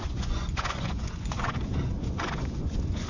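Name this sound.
horse hooves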